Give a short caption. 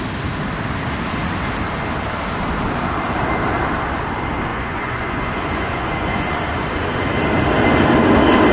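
Airbus A330-900neo's Rolls-Royce Trent 7000 turbofans at takeoff climb power, the jet passing low overhead.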